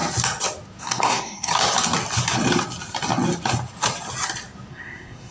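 Butter paper (baking parchment) crinkling and rustling as hands press it into the sides of a cake tin to line it, in irregular bursts that die down about four and a half seconds in, with a single sharp click near the end.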